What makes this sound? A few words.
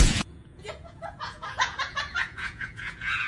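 rapid cracks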